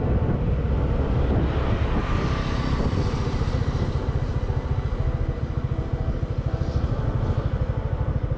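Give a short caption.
Motorcycle engine running steadily at cruising speed, heard from the rider's seat, with wind and road hiss from tyres on a wet road.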